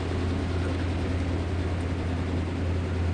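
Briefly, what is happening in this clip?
A steady low hum with an even hiss over it, with a couple of faint clicks.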